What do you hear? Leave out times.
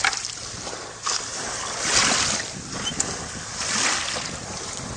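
Shallow water sloshing and splashing.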